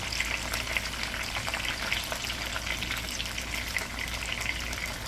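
Chicken pieces and green chillies frying in hot oil in a wok: a steady sizzle with a dense crackle of small pops.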